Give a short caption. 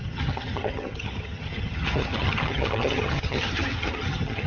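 Mountain bike tyres rolling downhill over a dirt trail thick with dry fallen leaves: a continuous crackling rustle with frequent small clicks and knocks from the bike going over the bumps.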